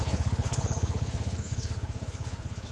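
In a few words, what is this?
engine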